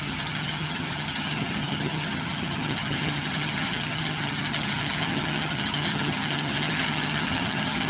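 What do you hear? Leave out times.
Hira 985 combine harvester running while it harvests.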